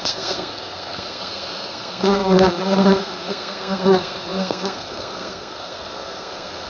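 Flies buzzing close past the microphone in several short passes, a wing-buzz that swells and fades between about two and five seconds in.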